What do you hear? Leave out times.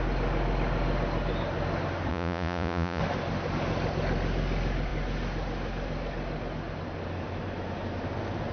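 A rigid-hull inflatable patrol boat running fast.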